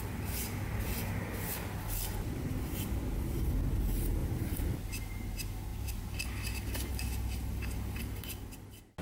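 A small flat paintbrush stroking and dabbing liquid finish onto a carved wooden handle: a run of short, faint, scratchy bristle strokes over a low hum.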